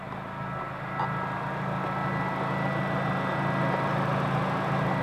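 Swapped-in 2.0-litre DOHC four-cylinder engine (Kia Sportage FE3) in a 1991 Mazda B2200 mini-truck, running with a steady hum and growing gradually louder over the first few seconds, with a sound a whole lot like a Honda.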